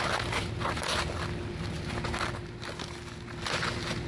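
Granule-surfaced architectural asphalt shingles being peeled up from a stack and flexed by hand: a gritty rustle broken by about four sharp crackles and slaps as the sheets come apart, not stuck together.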